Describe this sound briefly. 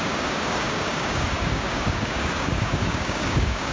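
Whitewater river rapids rushing steadily over rocks.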